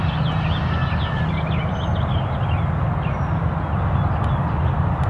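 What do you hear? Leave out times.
Early-morning outdoor ambience: small birds chirping in quick, busy bursts over a steady low rumble.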